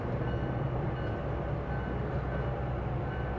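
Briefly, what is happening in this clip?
Pair of GMD FP-9 diesel locomotives passing close with a steady engine drone.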